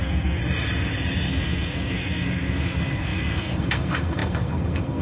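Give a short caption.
Light scrapes, taps and rustles of moulding sand being brushed, sieved and pressed by hand into a metal casting flask, over a steady low hum.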